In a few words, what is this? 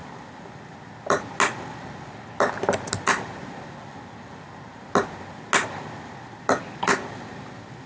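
computer mouse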